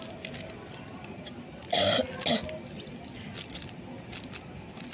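A person coughing twice about two seconds in, the second cough half a second after the first.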